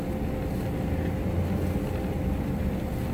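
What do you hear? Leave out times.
Pickup truck driving on a snow-covered road, heard from inside the cab: a steady low rumble of engine and tyres with a constant hum, and a few faint clicks and knocks.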